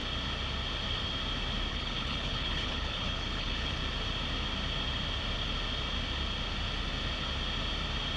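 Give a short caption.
Steady cabin noise of an Airbus AS350 (H125) helicopter in cruise flight, heard from inside the cockpit: the single turboshaft engine's high whine over low main-rotor noise, unchanging throughout.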